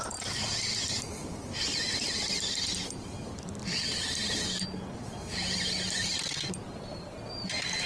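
Fishing reel being cranked in spurts, its gears whirring for about a second at a time with short pauses, about six times, as a big swimbait is reeled in. A sharp click comes near the middle.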